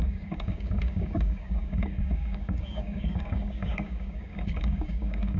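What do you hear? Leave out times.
Wind buffeting a GoPro Hero 2 camera's microphone: a constant low rumble that surges and eases, with scattered light clicks over it.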